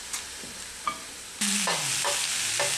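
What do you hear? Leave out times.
Beef rib-finger meat (galbisal) frying in a hot frying pan.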